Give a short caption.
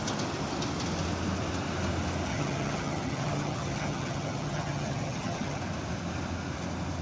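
Malkit 997 combine harvester running steadily as its header cuts standing wheat: a loud, even machine sound with a strong low hum.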